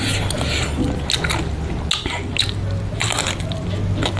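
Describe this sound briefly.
Close-miked crunching and chewing of crispy fried chicken coating dipped in raw chili sambal, with many irregular sharp crisp crunches, over a faint steady low hum.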